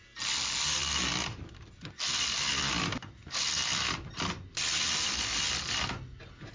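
Power drill/driver running in several short bursts of about a second each, backing out the natural-gas parts of a furnace's gas train during an LP conversion.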